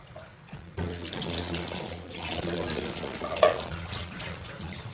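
Tap water running into a stainless steel kitchen sink and splashing through a plastic bowl as food is rinsed under it; the flow comes on strongly about a second in. A sharp knock about three and a half seconds in.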